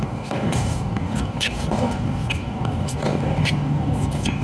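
Tennis rally on a hard court: two sharp racquet strikes on the ball about two and a half seconds apart, the loudest sounds, with fainter ball bounces and scuffing footwork between them.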